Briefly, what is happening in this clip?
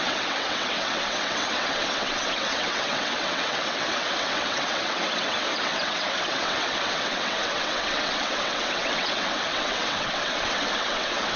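Shallow creek running over rocks, a steady rush of water close to the microphone.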